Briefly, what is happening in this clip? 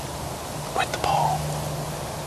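Hushed whispering in several short bouts, with pauses between them, over a steady low hum.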